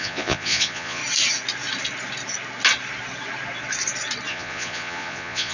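Soft wet squishing and rustling of hands lathering shampoo through locs at a salon shampoo bowl, with a sharp click about two and a half seconds in.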